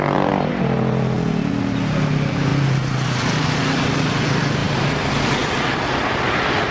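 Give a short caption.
Airbus A330-300's Rolls-Royce Trent 700 jet engines on the ground.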